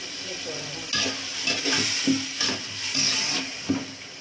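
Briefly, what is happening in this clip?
Onions and tomatoes frying with salt in a metal pot, a steady sizzle, while a metal ladle scrapes and stirs against the pot in several sharp strokes.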